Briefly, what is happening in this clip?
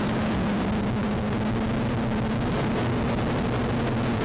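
Multirotor drone's electric motors and propellers running steadily in flight, a loud, even buzzing hum heard from the camera mounted on the airframe, with air rushing past.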